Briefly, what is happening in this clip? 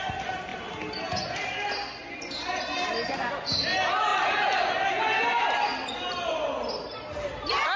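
Crowd voices shouting and cheering in a large gym during a basketball game, with a ball bouncing on the hardwood.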